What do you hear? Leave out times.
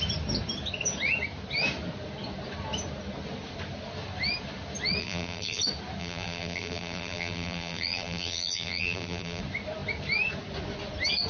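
European goldfinch nestlings chirping in quick runs of high-pitched calls, the begging calls of chicks in the nest.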